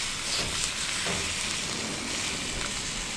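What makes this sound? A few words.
steak sizzling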